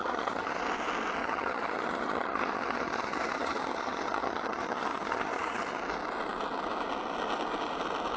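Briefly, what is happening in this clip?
A chisel pressed by hand into a wooden timber makes a few sharp cutting scrapes and knocks.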